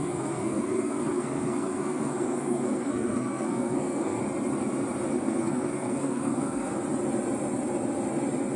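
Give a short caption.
Hand-held gas blowtorch burning with a steady rushing hiss as its flame is played over hooved animal legs to singe them.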